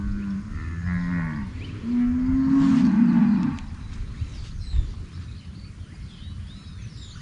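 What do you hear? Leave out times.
Cattle mooing.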